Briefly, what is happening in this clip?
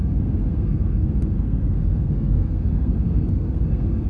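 Steady low roar of an Airbus A320's engines and airflow, heard inside the passenger cabin.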